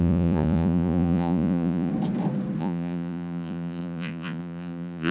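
Light clicks and knocks from a Hallmark pop-up truck camper's roof being lowered and latched, with a sharper knock near the end. Under them a low vehicle rumble fades gradually.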